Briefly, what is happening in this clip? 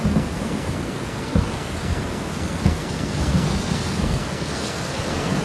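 Very heavy thunderstorm rain hitting a car's roof and windshield, heard from inside the cabin while driving: a dense, steady hiss with many dull thumps of drops.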